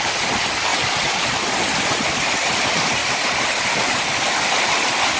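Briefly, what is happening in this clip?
Fast mountain river running over rocks and boulders: a steady rush of white water.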